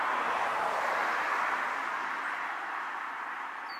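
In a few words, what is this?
traffic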